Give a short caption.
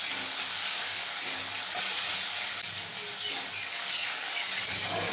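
Wet ginger, garlic, green chilli and tomato paste sizzling hard in hot mustard oil with chopped onions in a kadai, a steady loud hiss. It is being mixed with a spatula that now and then scrapes against the pan.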